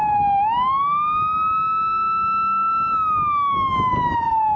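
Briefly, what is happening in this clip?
California Highway Patrol car's older-style siren on a slow wail. Each cycle rises quickly, holds high.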